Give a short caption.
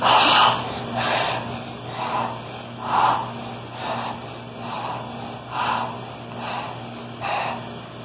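A child blowing on hot lemonade in a glass to cool it.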